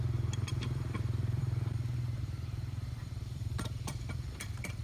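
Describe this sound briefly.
Sharp metallic taps in quick runs of several strikes: a track inspector's hammer knocking on the steel rail and its fastenings to check them. A low steady rumble runs underneath.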